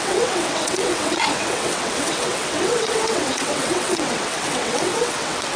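A few faint clicks and ticks of the pulley bolt and a hex key against a Shimano Dura-Ace RD-7700 rear derailleur's cage as the bolt is threaded back in. Under them runs a faint wavering low tone.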